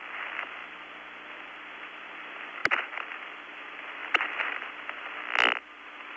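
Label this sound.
radio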